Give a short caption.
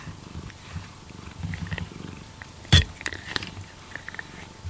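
Domestic tabby cat purring close up while rubbed with a rubber grooming brush, with faint scratchy strokes of the brush in its fur.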